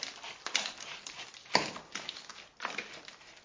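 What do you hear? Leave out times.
Irregular knocks, clinks and scraping of flat stones being handled and pushed into the gap between a dry-stone wall and a wooden beam, in a small stone room.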